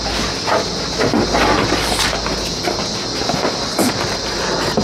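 Corrugated plastic snow goose silhouette decoys being lifted and shuffled by hand: irregular light knocks and scuffs of the plastic sheets, the sharpest knock near the end.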